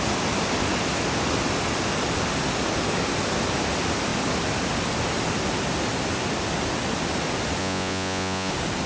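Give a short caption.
Montmorency Falls, a large waterfall, rushing steadily as heavy water plunges into its pool: an even, unbroken hiss that holds level throughout.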